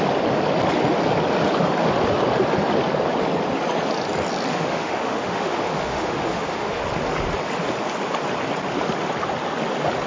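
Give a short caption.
Shallow, clear stream running over stones.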